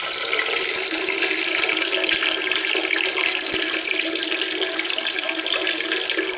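A stream of urine running steadily into the water of a toilet bowl, starting suddenly and stopping shortly before the end.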